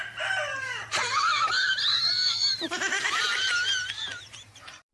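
A chicken squawking in a run of loud, high, wavering calls, with a sharp knock about a second in.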